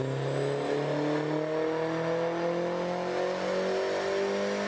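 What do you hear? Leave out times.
2013 Mini Cooper S John Cooper Works's turbocharged 1.6-litre four-cylinder, running with a tuned ECU and downpipe on a chassis dyno, revving in a full-throttle pull.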